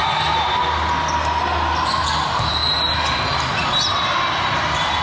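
Indoor volleyball rally: sneakers squeak on the hardwood court and the ball is struck sharply a few times, over the steady low hum of a large sports hall.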